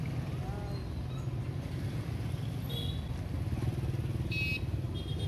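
Motorbike engines running close by, a steady low hum, with a few short high-pitched tones in the second half.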